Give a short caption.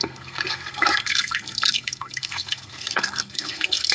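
Hands sloshing and rubbing snails in a plastic bucket of water.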